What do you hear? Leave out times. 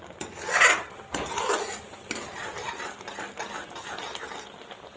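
Metal spoon stirring and scraping thick, bubbling rabdi (milk cooked down) around a metal kadhai, with clinks of spoon on pan.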